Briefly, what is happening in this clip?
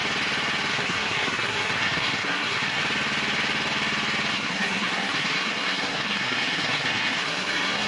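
Gasoline engine of a Woodland Mills portable bandsaw sawmill running steadily.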